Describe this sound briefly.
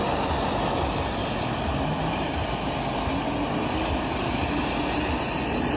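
Pressure washer running and spraying water against a stucco wall and window sill: a steady rush of spray over the drone of the machine.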